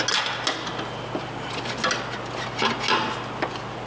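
Irregular sharp metallic clicks and clinks as a metal bracket is worked onto an aluminum intake tube and fastened with a hand tool. The clicks come thickest in the first second, then sparser, over a low steady hum.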